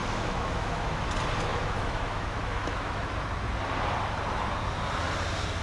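Steady background noise of road traffic, with a low rumble, and a couple of faint light clicks about a second in.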